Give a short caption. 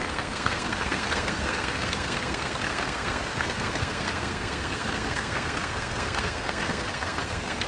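Steady heavy rain.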